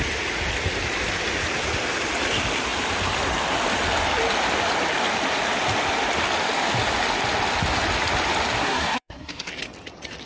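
Rocky mountain stream rushing and splashing over stones, a steady loud rush that cuts off abruptly near the end, leaving quieter open-air sound.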